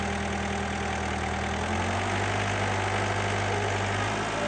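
Hyundai 55W wheeled excavator's diesel engine running, heard close up with its engine cover open; the engine note steps up in pitch about two seconds in. A short knock comes near the end.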